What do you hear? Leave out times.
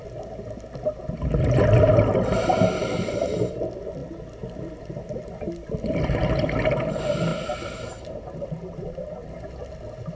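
A scuba diver breathing through a regulator, heard underwater.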